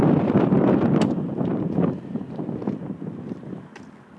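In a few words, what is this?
wind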